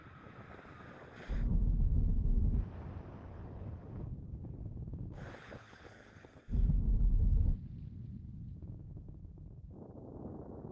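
Toyota GR86, GT86 and AE86 braking hard from speed on a wet runway: tyres hissing on the wet tarmac under engine noise. Two loud gusts of wind buffet the microphone, about one and a half and six and a half seconds in.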